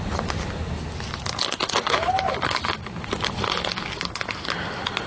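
Small clear plastic hardware bag crinkling and crackling as it is handled in the hands, busiest between about one and a half and four seconds in.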